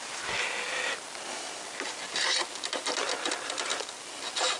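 A cloth rag rubbing along a metal engine-oil dipstick, then the thin dipstick ticking and scraping as it is fed back down its guide tube, with a quick run of light clicks.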